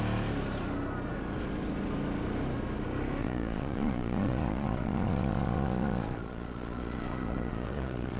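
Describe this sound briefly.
Small tractor's engine running steadily on the move.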